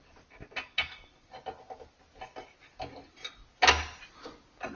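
Small irregular metal clicks and ticks from fingers handling the upper blade clamp and set screw of an old Ryobi scroll saw, with one louder clack about four seconds in.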